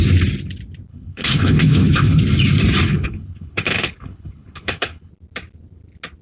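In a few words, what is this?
handling noise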